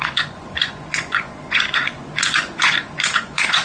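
Quick, irregular run of sharp plastic clicks as a toy RC car's steering is switched left and right from its transmitter during a receiver test.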